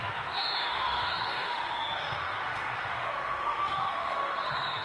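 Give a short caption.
Echoing din of a multi-court volleyball tournament in a large hall: many overlapping voices, short high squeaks, and balls being hit and bouncing.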